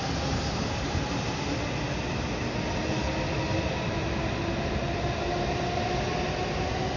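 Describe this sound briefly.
W7 series Shinkansen pulling away from the platform, its traction motors giving a rising whine as it gathers speed over the rush of the passing cars.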